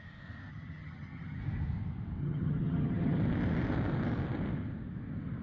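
Jet fighter engines at high power: a loud rushing noise that swells to a peak about two and a half to three and a half seconds in, then fades, with a faint steady whine near the start.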